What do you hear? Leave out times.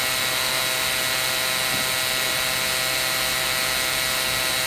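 Steady electrical hum with several fixed tones, unchanging throughout.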